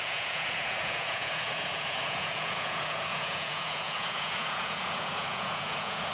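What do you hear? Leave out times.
Boeing 737-500's CFM56-3 turbofan engines running at taxi power as the airliner taxis up and rolls past close by: a loud, steady jet whine.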